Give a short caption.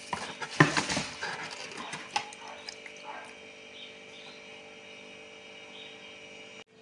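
Cardboard packaging being handled.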